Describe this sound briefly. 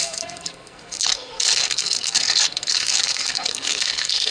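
Clear plastic wrapping crinkling as it is pulled off a small cardboard box. A few light ticks come first.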